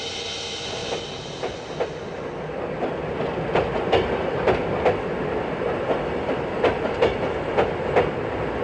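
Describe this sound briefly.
Old-style steam-hauled passenger coaches rolling past, their wheels clacking over the rail joints again and again.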